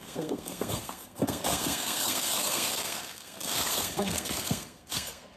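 Tissue paper rustling and crinkling as it is handled and pulled aside, with a few light taps and knocks mixed in; the rustling eases off near the end.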